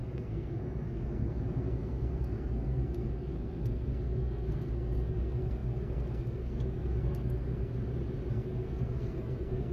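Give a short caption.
Steady engine and road rumble of a car driving, heard inside the cabin.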